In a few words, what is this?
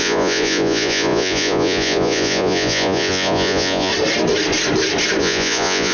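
sanding block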